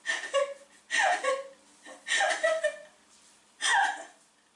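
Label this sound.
laughter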